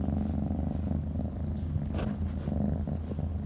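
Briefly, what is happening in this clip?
Domestic tabby cat purring steadily, a continuous low rumbling hum, while lying relaxed.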